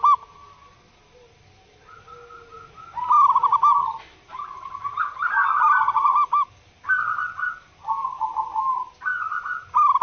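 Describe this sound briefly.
Zebra dove (perkutut) singing: many short phrases of quick, pulsing cooing notes, with brief pauses between them.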